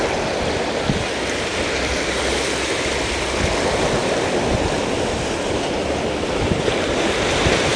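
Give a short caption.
Surf washing over the rocks and concrete tetrapods of a seaside breakwater, a steady rushing noise, with wind buffeting the microphone.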